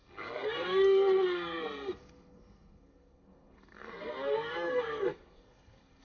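Red deer stag roaring in the rut: two long roars a couple of seconds apart, each rising and then falling in pitch.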